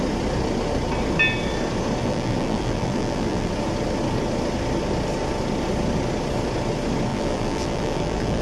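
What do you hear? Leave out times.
Forklift engine idling steadily.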